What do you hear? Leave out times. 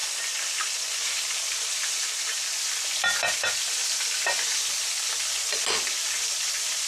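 Cornflour-coated beef strips deep-frying in hot oil in a wok, a steady sizzling hiss. A few sharp clicks and knocks sound over it.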